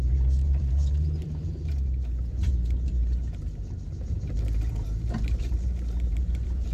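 Off-road 4x4's engine running at a low, steady crawl, its note rising slightly about a second in and settling again, with scattered knocks and rattles from the body and suspension over a rough, rutted dirt track.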